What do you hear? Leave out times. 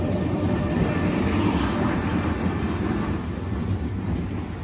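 A steady low background hum.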